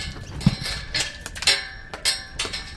Currumbin Waters, QLD, Australia - Dropping stones into a drain
Children recording themselves dropping & cracking small stones into a drain on a woodland path at school.
Part of an Easter holiday sound workshop run by Gabrielle Fry, teaching children how to use equipment to appreciate and record sounds in familiar surroundings. Recorded using a Rode NTG-2 and Zoom H4N.
This workshop was inspired by the seasonal sound walks project, run by DIVAcontemporary in Dorset, UK.